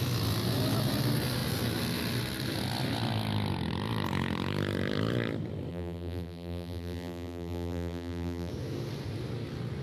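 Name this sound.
dirt bike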